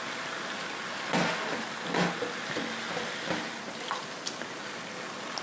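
Wine and cranberry sauce simmering in an electric skillet with a steady low sizzle, while a metal spatula stirs and scrapes in the pan, with sharp clinks about one and one and a half seconds in.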